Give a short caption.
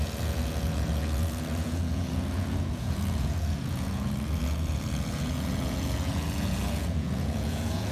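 Several demolition derby cars' engines running and revving at once, their pitch repeatedly rising and falling.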